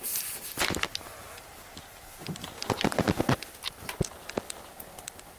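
Handling noise in a truck cab: scattered light clicks and knocks, with a quick run of sharp clicks about halfway through and a brief rustle near the start.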